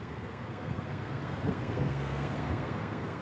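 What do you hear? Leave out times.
Road and traffic noise as a vehicle pulls away from a stopped queue and picks up speed.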